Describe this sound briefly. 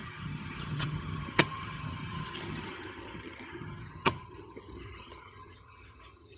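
Small hand hoe chopping into damp, clumpy soil.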